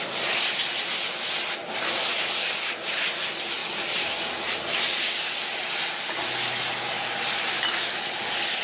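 High-output gas wok burner running at full flame under a wok, a steady loud rushing roar, with chicken pieces sizzling and being scraped and tossed with a spatula.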